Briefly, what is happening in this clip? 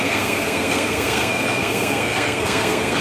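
Commercial spiral dough mixer running, its hook kneading a large batch of bread dough in the steel bowl: a steady motor hum with a steady high whine and scattered soft knocks.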